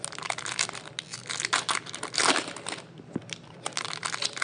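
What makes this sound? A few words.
card pack wrapper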